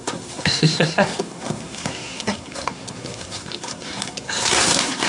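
A dog biting and chewing pieces of hamburger in quick wet chomps, the loudest run about half a second in.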